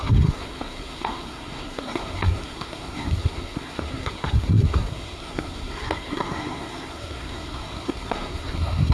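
Tennis balls being struck by rackets and bouncing on a hard court during a rally: a string of sharp pops about every one to two seconds, with several dull low thumps in between.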